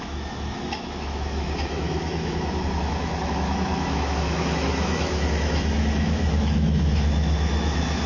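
Class 158 diesel multiple unit pulling away and running past under power: a low diesel drone from its underfloor engines builds as the cars go by, loudest about two-thirds of the way through, then begins to fade. A few light clicks from the wheels on the rails sound over it.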